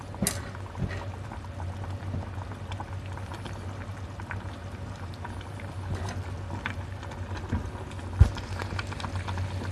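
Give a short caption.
Miso soup simmering and bubbling in a metal pot over a steady low burner hum, with scattered sharp clicks and knocks.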